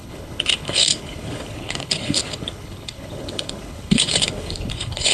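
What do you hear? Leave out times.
Via ferrata carabiners clinking and scraping on the steel safety cable, with a handful of sharp metallic clicks.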